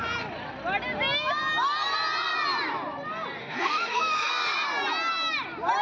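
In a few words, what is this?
children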